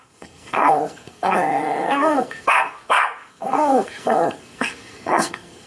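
A dog barking repeatedly: about eight short barks, with one longer, drawn-out bark about one and a half seconds in.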